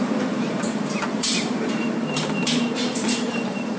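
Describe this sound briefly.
A few faint, sharp clicks at irregular intervals from a Pioneer car stereo's tuning button being pressed as the radio steps up through the FM band.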